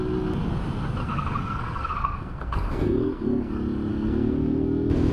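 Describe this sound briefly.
Motorcycle engine running as the bike rides along.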